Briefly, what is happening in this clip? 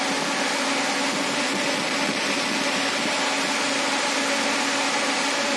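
Loud, steady running noise of forge-shop machinery.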